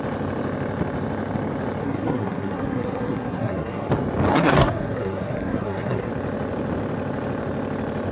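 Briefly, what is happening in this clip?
Inboard engine of a wooden motor sailing vessel running steadily under way, with water rushing along the hull.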